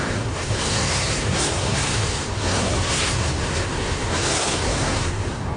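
Duvet fabric rustling close to the microphone: a muffled hissing noise that swells and fades unevenly, with the loudest swells about every second and a half.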